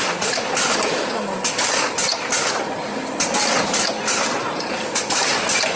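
Automatic aluminium tube filling machine running, its mechanism giving repeated sharp clacks, roughly two or three a second, over a steady mechanical clatter as tubes feed from the hopper onto the conveyor.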